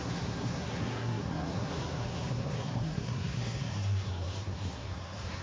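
Passenger ferry under way: a steady low engine rumble that changes note about three and a half seconds in, with water rushing past the hull and wind buffeting the microphone.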